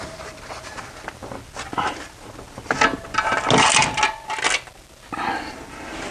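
Knocks, scrapes and metallic clinks as a BMW M54 inline-six's aluminium cylinder head is lifted off the engine block, with a cluster of louder knocks and a brief ring about four seconds in.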